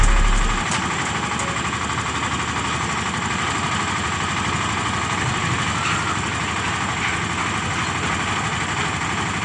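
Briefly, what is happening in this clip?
Engine of a tower lift-mixer running steadily while the lift hoists its bucket up the tower.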